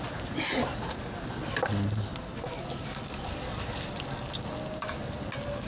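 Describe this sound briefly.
Fish-cake patties frying in shallow oil on a flat griddle, sizzling steadily, with frequent sharp clicks and taps of a wooden spatula and a metal hand press against the pan.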